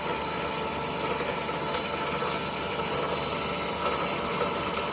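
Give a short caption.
A 1250 mm cast stretch-film production line running: a steady mechanical hum with several steady whining tones over a noisy hiss, growing slightly louder as it goes on.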